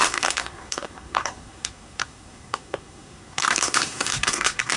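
Foil blind-bag packet crinkling and crackling as it is handled, in two spells of dense rustling with a quieter stretch in the middle.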